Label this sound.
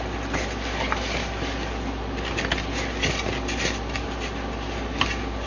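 cardboard box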